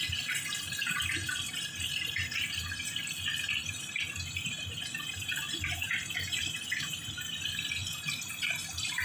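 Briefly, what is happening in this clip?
Seasoned chicken pieces sizzling and crackling in a frying pan.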